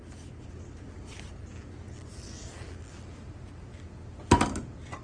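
A single loud metallic clunk with a brief ring, as a metal part or tool hits a hard surface about four and a half seconds in, followed by two lighter knocks; before it, only faint handling noise over a low hum.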